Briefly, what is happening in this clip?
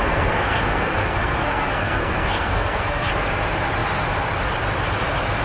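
Airbus A320 jet engines on the landing rollout on a wet runway.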